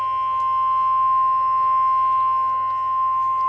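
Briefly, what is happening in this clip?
Midland weather alert radio sounding the NOAA Weather Radio warning alarm tone, one steady unbroken beep that signals an alert, here a tornado watch.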